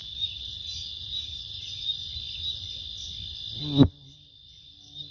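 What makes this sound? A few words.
cricket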